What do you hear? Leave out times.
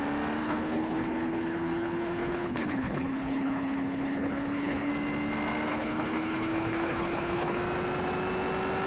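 Shelby Can-Am race car engine at racing speed. Its pitch climbs steadily and drops sharply on several upshifts.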